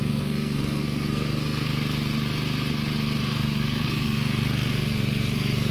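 Small petrol engine driving a sugarcane juice press, running loud and steady at a constant speed.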